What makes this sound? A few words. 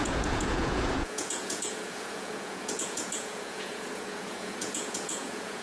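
computer fan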